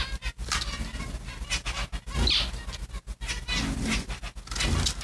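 Zebra finch moving about in a cage: light fluttering of wings and scattered scratchy clicks, with one louder rustle about two seconds in.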